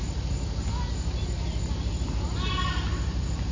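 Outdoor ambience: a steady low rumble with a faint high insect buzz, and one brief distant call, voice-like, about two and a half seconds in.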